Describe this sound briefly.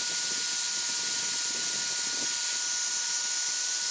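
Heat gun running with a steady hiss and a high whine, blowing hot air onto rigid PETG tubing to soften it for bending.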